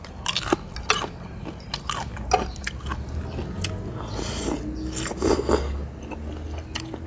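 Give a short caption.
Close-miked eating: crisp bites and wet chewing of raw young leucaena pods and papaya salad.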